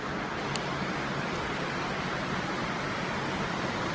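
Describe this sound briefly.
Distant ocean surf heard from high above the beach, a steady, even wash of noise.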